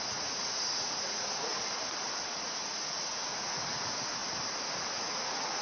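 Steady outdoor background hiss, even and unbroken, strongest in a high band; no bird calls stand out.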